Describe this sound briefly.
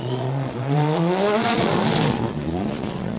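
Ford Fiesta rally car engine revving hard on a sand arena.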